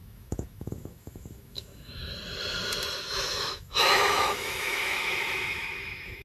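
A person breathing out heavily close to the microphone in two long breaths, with a few light clicks about half a second in.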